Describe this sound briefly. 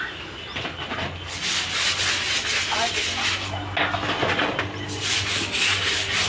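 Scrubbing a soapy concrete wall by hand in quick, rapid strokes, with two short pauses.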